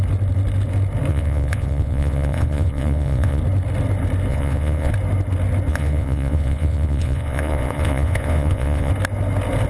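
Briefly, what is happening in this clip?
Loud, steady low rumble of wind and road vibration picked up by a seat-post-mounted GoPro Hero 2 on a bicycle rolling along a paved path.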